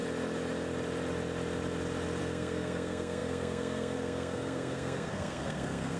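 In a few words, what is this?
motorcycle engine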